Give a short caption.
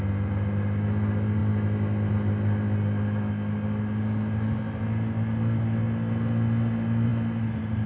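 Honda Today 50cc scooter's small four-stroke single-cylinder engine running while being ridden, heard muffled from inside the under-seat helmet compartment.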